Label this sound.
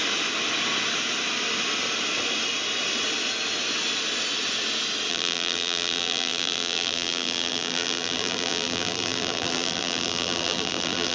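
helicopter engine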